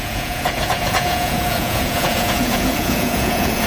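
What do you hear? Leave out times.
Tejas Express passenger train approaching and passing at speed.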